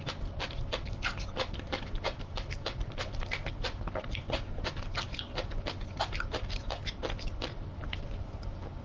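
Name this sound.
chewing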